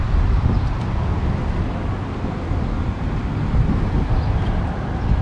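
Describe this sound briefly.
Road traffic: cars driving past on a multi-lane city avenue, a steady rush of tyres and engines.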